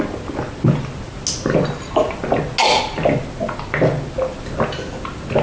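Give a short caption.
A person drinking water from a glass.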